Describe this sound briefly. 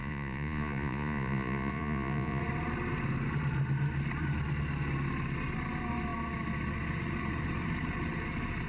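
Motorcycle engine running at road speed, its note rising and falling with the throttle, with a steady rush of road and wind noise.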